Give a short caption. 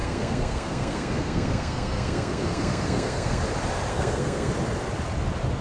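Small waves breaking and washing in shallow surf right around the microphone.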